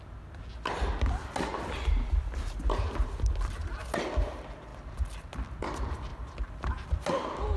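Tennis rally in an indoor hall: a string of sharp racket strikes and ball bounces, roughly a second apart, starting about half a second in and ending about seven seconds in.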